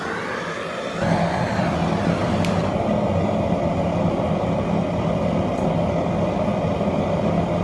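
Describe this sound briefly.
Homemade propane forge burner: gas rushing as it is lit with a hand torch.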